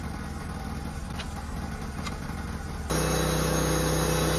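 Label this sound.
sawmill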